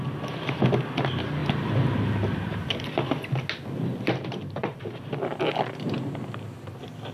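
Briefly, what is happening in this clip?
A cardboard speaker box being handled and opened: rustling and scraping of the packaging as a utility knife cuts it open and the sleeve is slid off, with scattered sharp clicks and taps.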